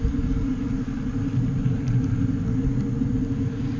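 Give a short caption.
Backyard ride-on scale train running along its track: a steady low rumble of wheels on rail with a steady hum.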